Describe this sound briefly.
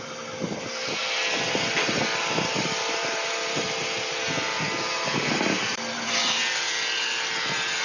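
Wood rubbing and creaking as a wooden block is twisted by hand onto a double-ended screw set in a pine table leg, with a few sharp knocks and a steady hum behind.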